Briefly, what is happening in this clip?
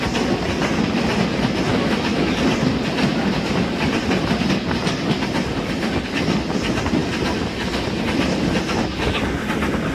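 Vintage steam-hauled railway carriage running along the track, heard from inside at the window: a steady rumble of wheels on the rails with clickety-clack.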